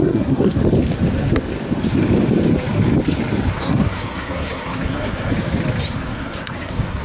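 Wind buffeting the microphone, an irregular low rumble, over the indistinct voices of a gathered crowd.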